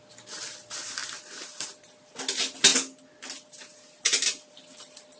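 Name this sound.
surgical drape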